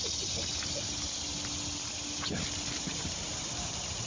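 Bernese mountain dog's paws and claws tapping and scraping on brick pavers as it paws at the ground: a few faint scuffs at first, then a knock and a run of quick clicks from about two seconds in.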